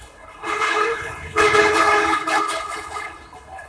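A vehicle horn sounding twice: a short blast, then a louder, longer one of about a second and a half, each a steady held note.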